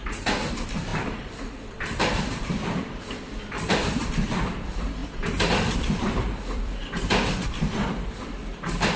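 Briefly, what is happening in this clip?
Richpeace flat surgical mask production line running.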